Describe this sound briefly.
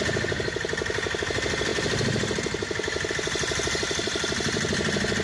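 Fibre fishing boat's engine running steadily under way, close by, with a rapid, even beat.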